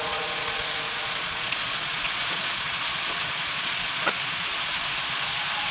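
Pork ribs sizzling as they fry in a pot: a steady hiss, with one small pop a little past the middle.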